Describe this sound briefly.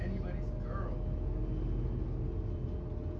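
Cabin noise inside an articulated city bus.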